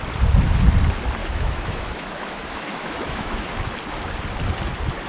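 Stream water rushing over shallow rapids in a steady hiss. Low gusts of wind buffet the microphone, strongest about half a second to a second in.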